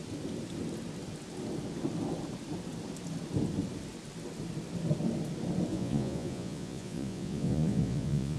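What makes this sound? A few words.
thunder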